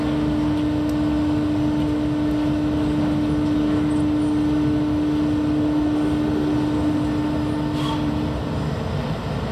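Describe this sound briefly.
Ship-to-shore container gantry crane's hoist machinery humming steadily with a whine as the spreader lowers a container onto a ship's deck.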